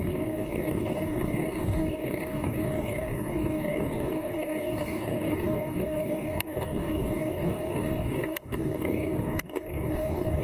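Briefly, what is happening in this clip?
Steady rush of wind and road noise on the microphone of a camera mounted on a moving bicycle at racing speed, with a constant low hum underneath.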